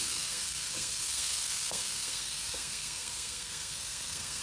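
Onion-tomato masala frying in a pot with a little water, sizzling steadily and swelling louder twice in the first half. A sharp click about one and a half seconds in, among a few smaller ticks.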